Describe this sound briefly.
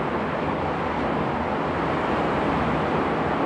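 Steady, even wash of ocean surf.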